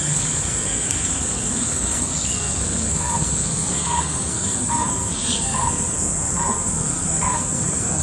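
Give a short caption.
Outdoor ambience: a steady high-pitched insect drone with birds chirping now and then.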